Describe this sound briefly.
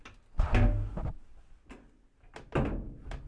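A string of knocks and hollow thunks from plastic washing-machine parts, the tub ring and the top panel with its glass lid, being handled and fitted onto the cabinet.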